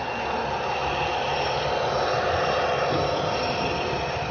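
Sound-equipped 0-scale model diesel locomotive passing close with its coaches: a steady engine drone and wheels rolling on the track, growing louder towards the middle and easing off near the end.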